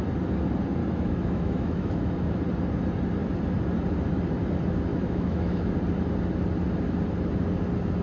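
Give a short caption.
Steady cabin noise inside an Airbus A320-200 during descent: the constant rush of airflow and the engines, with an even low hum that does not change.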